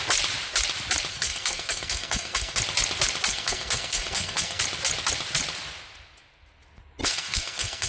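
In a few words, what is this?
rifle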